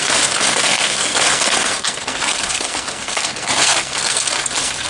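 Aluminium kitchen foil crinkling and crumpling irregularly as it is folded and pressed by hand around a rack of pork ribs, easing off near the end.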